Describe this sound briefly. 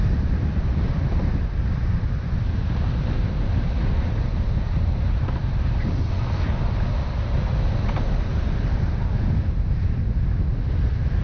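Wind rushing over a GoPro's microphone during a fast downhill run: a loud, steady rumble heaviest in the low end.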